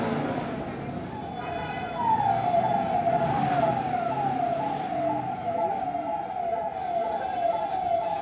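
Vehicle siren sounding a fast, repeating falling sweep, about two sweeps a second, growing louder about two seconds in.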